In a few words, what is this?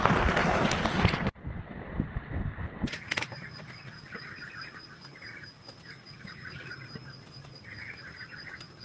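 birds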